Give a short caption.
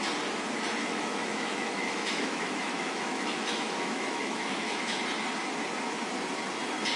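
Steady running noise of a train, with a faint high whine and scattered light clicks.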